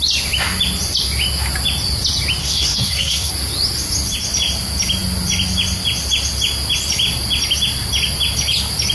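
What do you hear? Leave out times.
Birds chirping in many short, quick calls over a steady high-pitched insect drone.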